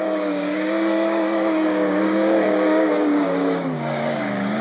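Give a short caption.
Chevy S10 pickup's 327 small-block V8 revving hard at full throttle as the truck plows through a mud pit.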